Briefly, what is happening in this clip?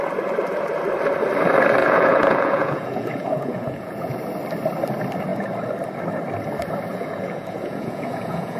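Scuba regulator breathing heard underwater through the camera housing.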